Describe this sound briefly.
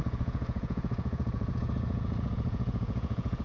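Single-cylinder dual-sport motorcycle engine under way.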